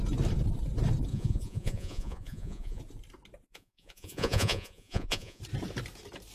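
Car driving over rough, grassy ground, its engine and body rumbling loudly, then fading as it slows to a stop about three seconds in. A few short, loud noises follow.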